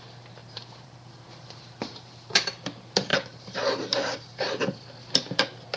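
A metal spoon stirring food colouring into water in a small plastic measuring cup, clicking and scraping against the cup in a quick run of strokes that starts about one and a half seconds in.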